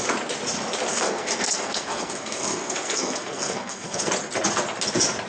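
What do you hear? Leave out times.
A horse's hoofbeats in the loose sand footing of a round pen: an irregular run of soft crunching steps as the horse moves around the handler on a rope.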